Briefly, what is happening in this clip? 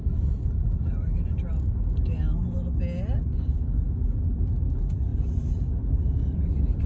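Car cabin road noise: a steady low rumble of the engine and tyres rolling slowly over a gravel road.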